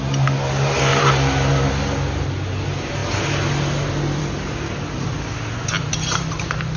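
A motor vehicle engine running close by and passing, a steady low drone that swells and fades. A few light clinks of a metal spoon against a clay mortar come near the end.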